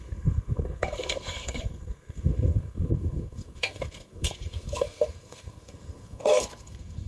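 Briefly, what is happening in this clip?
Cookware handled at an open wood fire: a metal cooking pot and a plastic colander knocking and clinking, in scattered short clicks.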